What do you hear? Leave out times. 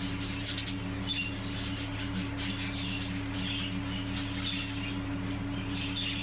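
Budgerigars chattering: a continuous warble of quick chirps, clicks and short squawks, now and then louder, over a steady low hum.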